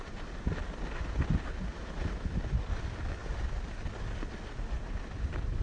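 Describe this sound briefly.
Wind buffeting a GoPro's microphone during a downhill ski run, heaviest in the low end and gusting unevenly, with the hiss of skis sliding over groomed snow.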